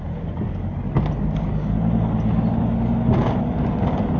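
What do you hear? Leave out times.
An engine running steadily at a constant pitch.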